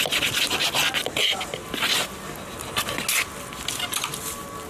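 A knife cutting through a bowl of risen pizza dough, its blade knocking and scraping against the side of the bowl in a few sharp clicks and short scrapes.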